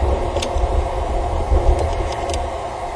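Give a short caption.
Steady low rumble of wind and rain on an outdoor camera's microphone.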